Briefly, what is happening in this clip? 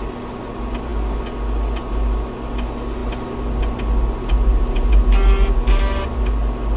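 Floppy disk drive reading files during a DOS copy.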